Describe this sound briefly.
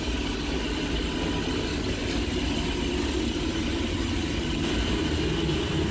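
Trolleybus (TrolZa-62052.02) running, heard from inside.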